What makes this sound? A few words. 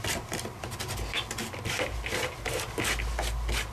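ink pad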